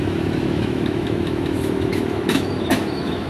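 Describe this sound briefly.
A motor vehicle engine droning steadily.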